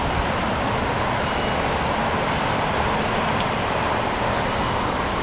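Steady rushing noise of road traffic, with a faint high chirping repeating about twice a second.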